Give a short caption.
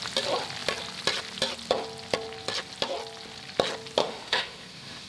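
Garlic and pandan leaves sizzling in hot oil in a metal wok, with a metal spatula scraping and clinking against the pan.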